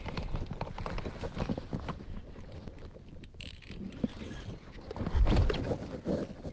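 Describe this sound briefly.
Handling noise in a fishing kayak: irregular rubbing and knocking against the boat and gear.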